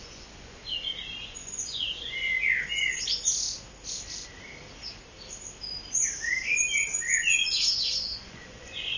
Dawn Chorus recorded in Wicklow, Ireland.